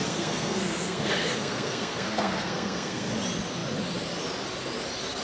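Electric motors of 1/12-scale radio-controlled racing cars whining at speed on the track, the high whines rising and falling in pitch as the cars pass, over a steady noise of the racing hall.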